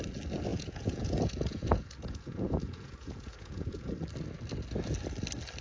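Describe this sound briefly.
Wind buffeting the microphone while cycling, over the rumble of bicycle tyres on rough asphalt, with frequent small knocks and rattles.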